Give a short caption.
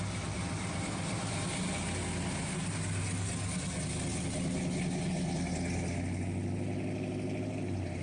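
1957 Chevrolet two-door sedan's engine running at low speed with a low exhaust rumble as the car rolls past and pulls away.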